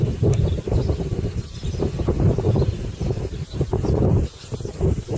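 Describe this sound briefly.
Wind buffeting the microphone in gusts.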